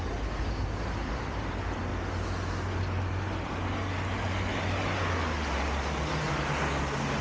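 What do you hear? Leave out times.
Road traffic noise: passing vehicles with a steady low engine rumble.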